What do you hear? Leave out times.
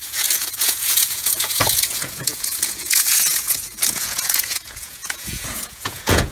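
Hatchet chopping into a sugar cane stalk among dry cane leaves: a few sharp chops.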